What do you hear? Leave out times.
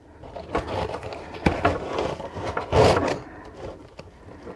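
Handling noise from a fabric backpack and elastic cord: the pack's fabric rustles and scrapes in several bursts, with small clicks in between, as the cord is pulled through its loops.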